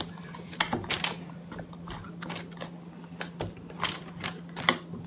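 Slime being kneaded and stretched by hand, giving irregular little clicks and pops, a few a second. A faint steady hum runs underneath.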